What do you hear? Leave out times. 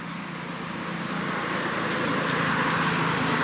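A distant motor vehicle passing by.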